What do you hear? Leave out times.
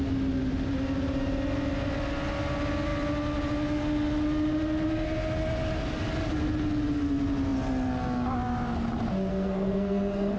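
BMW S1000RR inline-four engine running under way, its note rising and falling slowly with the throttle.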